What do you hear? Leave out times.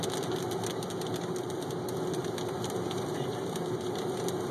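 Inside a car driving on a rain-soaked highway: steady road and engine noise, tyres running on wet pavement and rain on the windshield, with a constant low hum.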